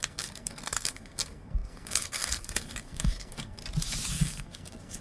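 Foil wrappers of 2023 Bowman baseball card packs crinkling and rustling as they are handled in gloved hands, in short crackly bursts, with a few soft knocks as packs are set down on the table about three to four seconds in.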